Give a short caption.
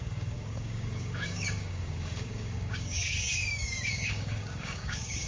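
Macaques squealing in high-pitched cries.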